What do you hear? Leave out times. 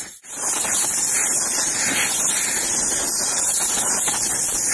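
Gas torch flame hissing steadily as it heats a steel bevel gear. After a brief break, the hot gear is plunged into a tin of oil: a sudden loud sizzling hiss as the oil flares, easing into a steady sizzle as the gear is oil-quenched.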